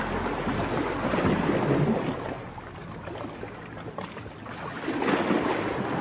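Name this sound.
ocean waves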